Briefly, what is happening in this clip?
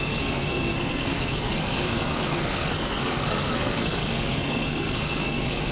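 Airbus A320's jet turbine running at the gate: a loud, steady high whine over a low rumble, unchanging throughout.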